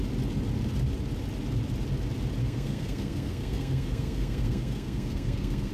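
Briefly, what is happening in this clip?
Steady low rumble of a car driving on wet roads, heard from inside the cabin, with an even hiss of rain on the car over it.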